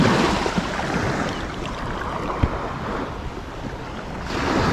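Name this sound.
wind and water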